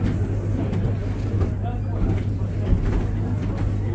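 Indistinct background voices of other people in a shop, over a steady low hum.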